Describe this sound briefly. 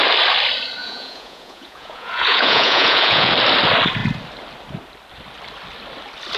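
Small waves breaking and washing up a pebble beach.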